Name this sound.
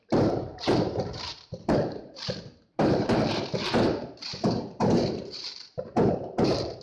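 fireworks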